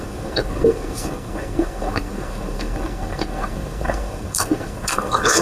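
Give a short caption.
Close-up mouth sounds of a man eating rice and meat with his hand: chewing and lip smacking, with scattered sharp clicks and a few louder short bursts.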